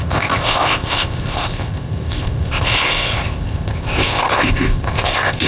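Hands unpacking a small accessory box and its contents: plastic packaging rustles and crinkles, with a longer rustle partway through. Small items click and tap as they are set down, most of them near the end. A low steady hum runs underneath.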